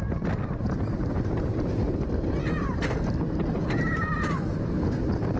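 Roller coaster train running at speed on Iron Gwazi's hybrid steel-on-wood track: heavy wind rush over the microphone and the rumble of the train. Riders scream several times, once briefly near the start, again around two and a half seconds in, and longest about three and a half seconds in.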